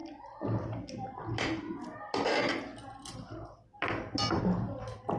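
Spoons clinking and scraping on plates at a meal table: a few sharp clinks, a scrape lasting about half a second about two seconds in, and a dull knock near the end.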